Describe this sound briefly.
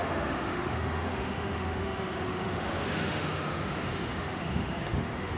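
City bus engine running amid street traffic at a bus terminal, a steady low rumble.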